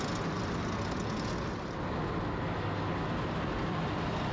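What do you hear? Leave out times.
M3A1 Stuart light tank driving, its Continental W670-9A seven-cylinder radial engine running steadily and loudly under way.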